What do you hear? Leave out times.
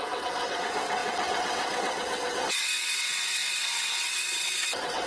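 Small metal lathe running with a parting tool cutting into round bar stock held in a collet, a steady machine whine over cutting noise.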